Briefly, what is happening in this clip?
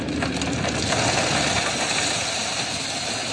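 Dump truck's diesel engine running as crushed stone pours out of its raised tipper bed onto the road, a continuous rattling rush of rock.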